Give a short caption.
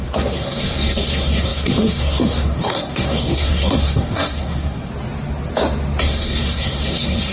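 A metal ladle repeatedly scraping and knocking against a wok as fried rice is stir-fried and tossed, with the rice sizzling in bursts of hiss. Under it runs the steady low roar of a high-output gas wok burner.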